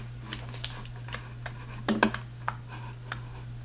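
Scattered light clicks of computer keys, with a few louder ones about two seconds in, over a steady low hum.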